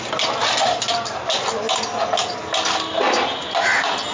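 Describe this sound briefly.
Bangles clinking and jingling on the wrists while hands press and rub soft chhena against a brass plate, giving irregular clicks and taps.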